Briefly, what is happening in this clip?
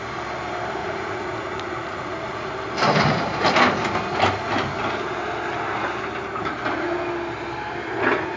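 Komatsu PC130 excavator's diesel engine and hydraulics working steadily under load.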